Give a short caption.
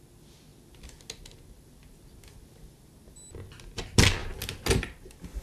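Plastic clicks and knocks of Lego Technic parts being handled as a wheel and axle are pulled off a test rig.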